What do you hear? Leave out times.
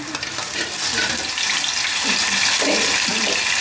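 Small waves washing in against a shallow shore in slow swells, with a low steady hum for a while.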